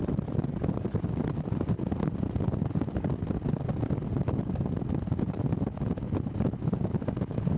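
Wind buffeting the microphone of a camera on a moving motorcycle, a loud, uneven rumble, with the motorcycle's engine and road noise running beneath it.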